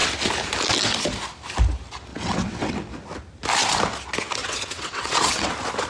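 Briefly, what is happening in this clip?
Hot-melt carpet seam tape being unrolled and handled.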